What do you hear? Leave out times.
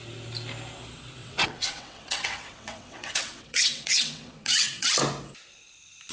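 A steel scriber scratching marking lines on thin brass sheet along a steel ruler.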